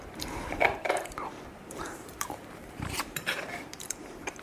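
Close-miked eating sounds: biting into and chewing a crepe, with a few short light clicks.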